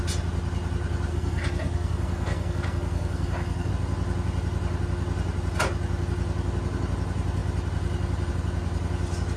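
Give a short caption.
Homebuilt sawmill's engine running steadily, with a few sharp knocks.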